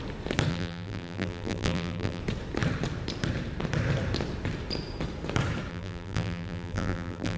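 Basketball sneakers stepping and tapping quickly on a hardwood gym floor during agility-ladder footwork: a run of irregular quick footfalls, with one brief high squeak about halfway through.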